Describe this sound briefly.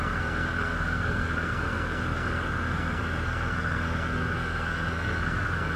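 Robin DR400 light aircraft's piston engine and propeller droning steadily in flight, heard from inside the cockpit.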